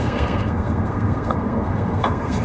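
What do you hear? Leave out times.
A new spin-on oil filter being worked onto its threaded mount by a gloved hand: a few sharp clicks and knocks scattered through, over steady background noise. The filter is not threading on easily.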